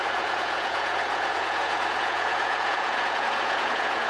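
Robinson helicopter's piston engine running steadily just after start-up, with the main rotor turning slowly overhead.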